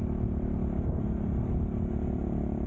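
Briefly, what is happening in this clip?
Motorcycle engine running steadily while riding at speed.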